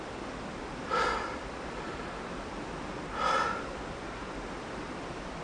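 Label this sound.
gasping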